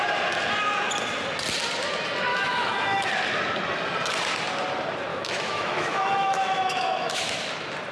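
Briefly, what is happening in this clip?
Hand-pelota rally.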